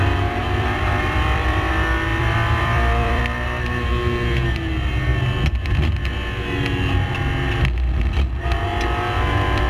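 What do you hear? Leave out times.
Race car engine under hard throttle, its pitch climbing and falling through the gears, with brief breaks in the sound at the gear changes.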